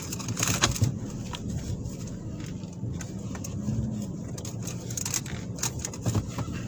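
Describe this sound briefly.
Inside a car driving slowly: a steady low engine and road rumble.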